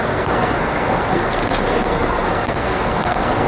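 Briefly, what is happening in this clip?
Scattered sharp little clicks and ticks, about nine of them, over a steady hiss: handling noise from fingers pressing and flexing a leather sneaker upper.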